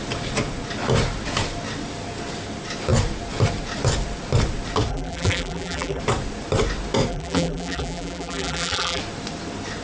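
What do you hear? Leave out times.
A kitchen utensil scraping and clicking against a bowl or board.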